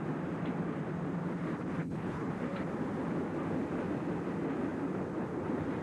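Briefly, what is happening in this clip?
Steady rumble and rattle of a moving train, heard from on board, on an old film soundtrack.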